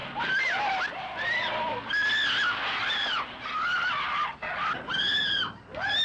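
A woman screaming over and over in short, shrill screams, one after another, with a brief lull midway.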